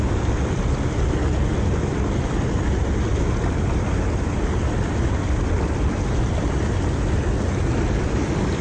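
Steady rushing noise of churning, foaming river water just below the bank, with wind buffeting the microphone.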